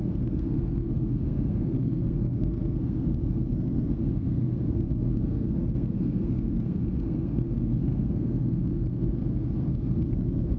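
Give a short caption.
Steady low rumble of a jet airliner's cabin in flight, starting abruptly a moment in and holding unchanged.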